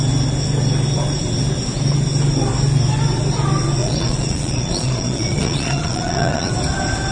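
Insects droning steadily at a high pitch in the background, with a few faint short calls about four and a half to six and a half seconds in.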